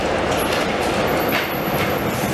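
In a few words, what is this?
subway train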